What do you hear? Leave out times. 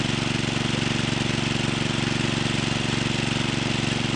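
Small petrol-engine water pump running steadily, with water gushing from its outlet pipe.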